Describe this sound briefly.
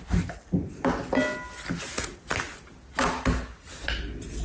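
Dough being pressed out by hand and rolled with a rolling pin on a countertop: steady rubbing and rolling, broken by scattered sharp knocks of hands and pin on the counter.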